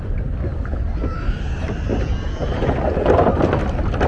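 Onewheel electric board rolling over wooden boardwalk planks: a steady low rumble with wind on the microphone and a faint high whine in the middle, then a short clatter of knocks about three and a half seconds in.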